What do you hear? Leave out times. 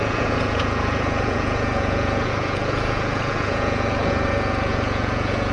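Single-cylinder 650 cc dual-sport motorcycle engine running.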